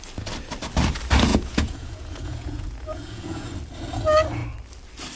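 Old rusty lever-handled hand pump being handled: a few metal knocks and clinks, and a short squeak about four seconds in as its rusted parts are moved.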